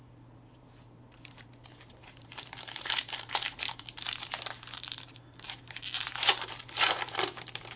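Foil wrapper of a trading-card pack crinkling as it is torn open and the cards slid out: a run of crackling rustles starting about two and a half seconds in, loudest near the end.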